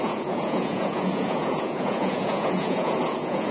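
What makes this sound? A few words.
train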